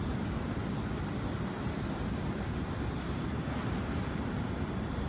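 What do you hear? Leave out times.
Steady, even low rumble of outdoor airport ambience, with no distinct events.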